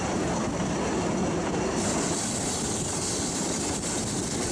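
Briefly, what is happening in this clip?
Narrow-gauge steam-hauled passenger train heard from inside a moving carriage: a steady rumble and clatter of the carriage wheels on the track.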